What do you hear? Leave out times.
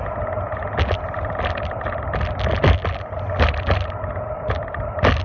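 Riding noise picked up by a bicycle-mounted camera: steady wind and tyre rumble with a constant hum.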